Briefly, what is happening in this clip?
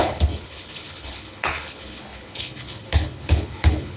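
Stone pestle pounding and grinding lumps of palm sugar into chili paste in a stone mortar (Indonesian cobek and ulekan), making dull knocks of stone on stone.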